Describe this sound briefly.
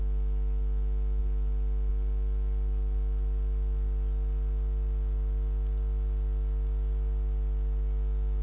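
Steady low electrical mains hum with a buzzy ladder of overtones, unchanging in pitch and level.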